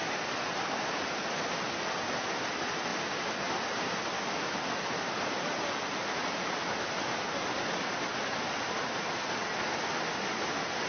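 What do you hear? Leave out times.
Hogenakkal Falls on the Kaveri River: heavy water pouring over rock ledges and churning below, a steady, loud rushing hiss with no breaks.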